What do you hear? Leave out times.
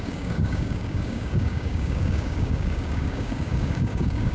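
Wind on the microphone and tyres rumbling on tarmac while coasting downhill, with a few low thumps from bumps in the road.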